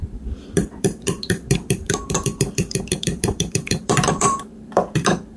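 Metal spoon beating eggs and milk in a glass measuring jug, clinking quickly against the glass about four to five times a second. The clinking starts about half a second in and stops shortly before the end.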